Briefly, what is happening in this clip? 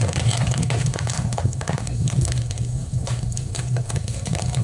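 Hinoki cypress wood burning, crackling with frequent irregular sharp pops over a steady hiss.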